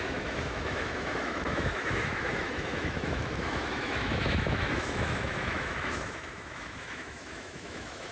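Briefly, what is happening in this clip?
Steam-hauled train running, heard from a carriage window.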